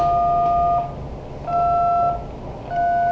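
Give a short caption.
DTMF touch-tones from a handheld two-way radio's keypad: three separate two-tone beeps.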